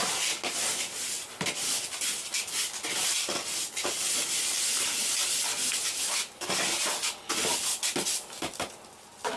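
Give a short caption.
Small rubber grooming brush being stroked through a cat's fur.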